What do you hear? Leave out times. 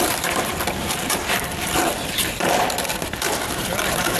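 Skateboard wheels rolling on rough asphalt, with scattered sharp clacks of the board against the ground as flatground tricks are tried.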